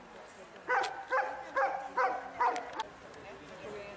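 Kuvasz barking five times in quick succession, about two barks a second.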